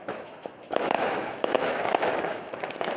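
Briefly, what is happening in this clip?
Fireworks going off all around: many sharp bangs of bursting shells, irregular and often several in quick succession, over a continuous noisy crackle.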